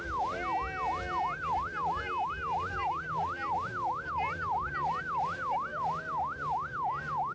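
A siren wailing in fast, even up-and-down sweeps, about three a second, with a lower wavering tone beneath it; it cuts off abruptly near the end.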